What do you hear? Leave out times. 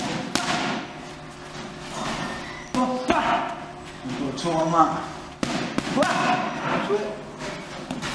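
Boxing gloves punching focus mitts: a run of sharp slaps at uneven intervals, some in quick pairs, with a coach's voice calling between them.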